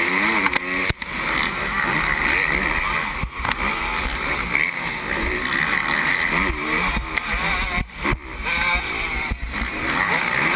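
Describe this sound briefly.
Motocross bike engine heard from onboard at race pace, revving up and down again and again through corners and straights, with other dirt bikes running close by. Heavy wind rumble on the camera microphone.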